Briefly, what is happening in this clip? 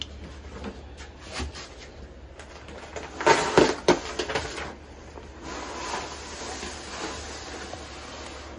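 Paper-faced fiberglass insulation batt being cut and handled.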